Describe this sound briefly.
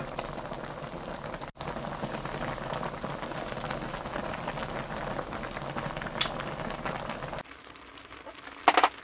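Nabe broth bubbling steadily in a ceramic hot pot, with a few sharp clinks of chopsticks and the glass lid.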